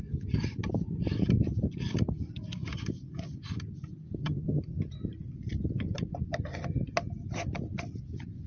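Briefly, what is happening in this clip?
Wind buffeting an outdoor microphone, a constant uneven low rumble.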